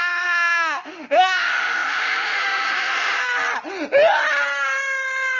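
Human screaming: three long, high screams, each held steady for one to two seconds, with short breaks between them. The middle scream is the longest.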